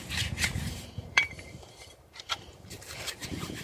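A brush scrubbing a steel motorcycle rear sprocket with petrol to strip off old grease and dirt, in short scraping strokes with light metallic clicks. One sharper metal clink rings briefly about one and a half seconds in.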